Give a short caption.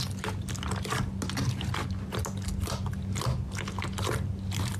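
A hand squeezing and kneading floam, green slime packed with small white foam beads, in a plastic tub: a steady run of crunching with sharp crackles and pops, over a faint low hum.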